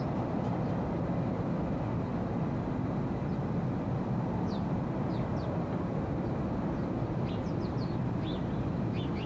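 Steady low rumble of road traffic, with several faint, short, high chirps of small birds in the second half.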